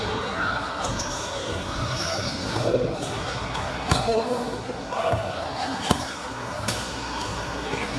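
Basketball bouncing on a hardwood gym floor during play, a few sharp thuds standing out, the loudest a little past five and a half seconds in, over a steady murmur of voices echoing in a large gym.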